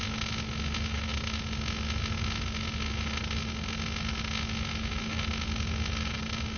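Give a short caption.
A steady machine hum from the robotic welding station.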